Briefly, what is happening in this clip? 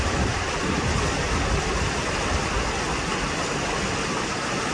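Strong rushing water of a mountain stream, steady throughout, with wind buffeting the microphone in gusts.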